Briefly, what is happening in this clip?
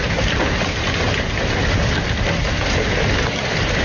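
Heavy storm rain falling hard, a dense hiss full of sharp ticks from drops striking.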